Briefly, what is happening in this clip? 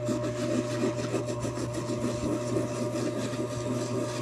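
Toothbrush bristles scrubbing a metal collar pin with metal polish.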